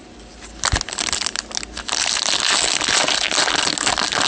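Foil wrapper of a trading card pack being torn open and crinkled by hand. It starts about a second in and is loudest and densest in the second half.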